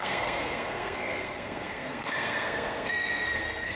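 Badminton rally: two sharp smacks of racket on shuttlecock about two seconds apart, each followed by high squeaks of shoes on the court floor.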